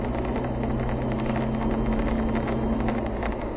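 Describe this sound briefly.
Car engine and tyre noise heard from inside the cabin while driving on a paved road.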